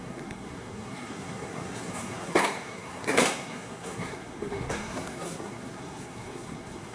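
Station platform ambience beside a Nightjet sleeper train under a large station roof: a steady rumble with a faint high whine. Two loud clanks come about two and a half and three and a half seconds in, followed by a few softer knocks.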